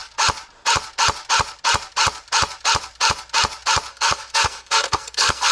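Full-electric airsoft RPK firing a steady string of rapid shots, about three to four a second, each a sharp clack.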